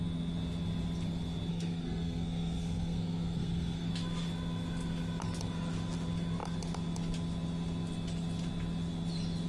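A few sharp clicks and taps of hand work on a pipe fitting and its wiring, grouped about five to seven seconds in, over a steady low hum.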